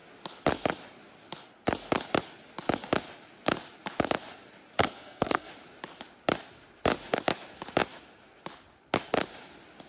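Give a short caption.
Fireworks display.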